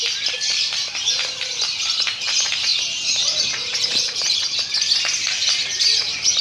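Many caged lovebirds chirping and chattering at once in a dense, continuous high-pitched chorus: the din of a lovebird singing contest.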